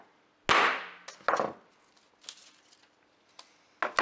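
A hammer striking a 16 mm hollow punch to cut round cartridge-base discs out of paper: two sharp blows with a short ringing decay, the first and loudest under a second in, the second about half a second later, with lighter knocks around them and two more sharp clicks near the end.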